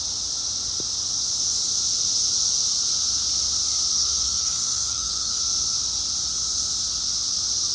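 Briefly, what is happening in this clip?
Chorus of 17-year periodical cicadas: a steady, high-pitched drone that slowly swells and fades, with a fainter, lower drone beneath it.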